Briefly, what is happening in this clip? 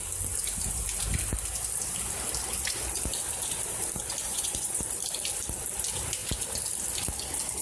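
Heavy rain pouring steadily onto a street and rooftops, with many sharp ticks of nearby drops and a low rumble of wind.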